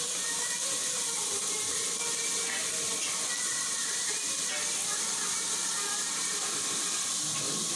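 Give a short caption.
Gujiya deep-frying in hot oil in a wok, a steady sizzle.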